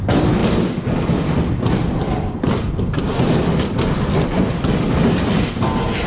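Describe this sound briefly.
Knocks, thumps and scraping from a heavy electric range with a glass cooktop being handled and shifted, with a run of irregular clatters through most of the time.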